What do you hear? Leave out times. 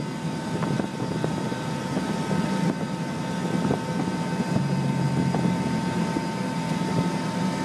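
T-1A Jayhawk jet trainer's twin Pratt & Whitney JT15D turbofans at take-off power, heard inside the cockpit through take-off roll and climb: a steady whine over a rushing roar of engine and airflow.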